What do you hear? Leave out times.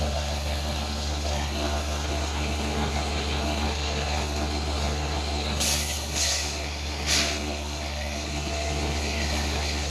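LIRR DE30AC diesel-electric locomotive's EMD 12-cylinder 710 engine running with a steady low hum, with a few brief high-pitched sounds along the way.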